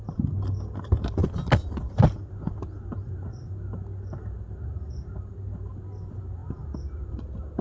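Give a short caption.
Domestic pigeons calling in a loft.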